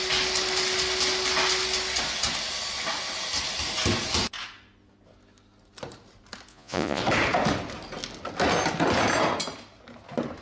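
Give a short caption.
Vacuum cleaner sucking up broken glass from a stripped car floor.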